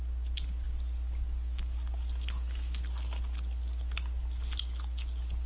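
A man chewing food: scattered soft mouth clicks and smacks, over a steady low electrical hum.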